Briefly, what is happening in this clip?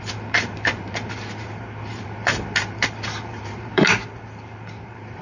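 A deck of tarot cards being shuffled by hand: irregular runs of soft clicks and flicks as the cards slide and tap against each other.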